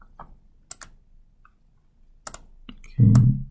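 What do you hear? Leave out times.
Scattered computer keyboard keystrokes.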